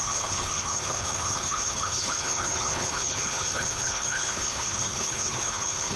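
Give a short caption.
Steady, high-pitched insect chorus of crickets or cicadas in tropical scrub, faint.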